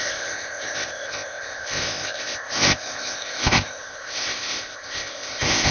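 Haas UMC-1000SS five-axis CNC machining center running under power, a steady mechanical hiss with a high, constant whine. There are two short knocks about two and a half and three and a half seconds in, and the sound gets louder near the end.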